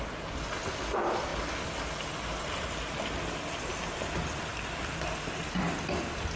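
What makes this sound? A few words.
frying meat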